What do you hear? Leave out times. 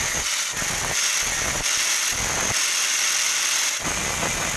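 Electric angle grinder with a green grinding disc running steadily with a high whine, grinding down weld built up on a worn power-tiller oil-pump part held in the hand.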